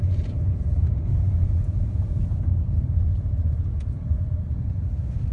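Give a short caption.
Steady low rumble of a car moving slowly, heard from inside the vehicle.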